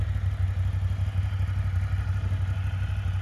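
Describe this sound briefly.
2019 Ducati Monster 1200S's 1198 cc L-twin engine idling steadily in neutral, with no revving.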